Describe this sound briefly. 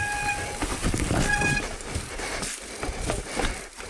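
Mountain bike disc brakes squealing in on-off bursts with a steady high-pitched tone, typical of wet brakes, over the rattle of the bike on the trail.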